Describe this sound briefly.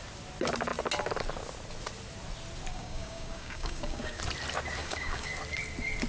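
Raw chicken drumsticks being handled and dropped into an aluminium pot.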